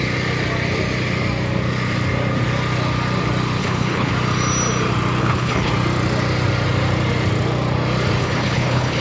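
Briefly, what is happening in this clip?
A small engine running at a steady pitch, with a crowd chattering under it.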